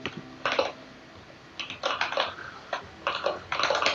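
Typing on a computer keyboard: a few short bursts of keystrokes with pauses between them.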